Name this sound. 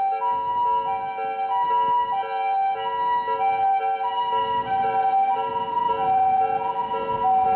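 ambulance siren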